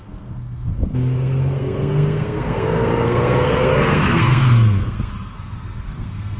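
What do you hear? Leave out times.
Holden Torana's engine pulling away and accelerating through the gears, the revs rising and dropping back at each shift.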